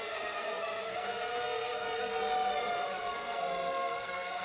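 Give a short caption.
Racing quadcopter's four Emax MT2204 2300KV brushless motors spinning Gemfan 5x3 three-blade props in flight: a continuous layered whine whose pitch rises and falls with the throttle.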